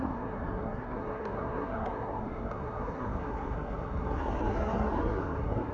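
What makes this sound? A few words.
traffic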